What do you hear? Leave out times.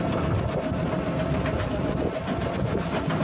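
Excavator-mounted Hartl HBC650 jaw crusher bucket crushing concrete rubble: a steady hydraulic drive hum and whine with the excavator's engine running under it, overlaid by constant irregular cracking and knocking of broken concrete.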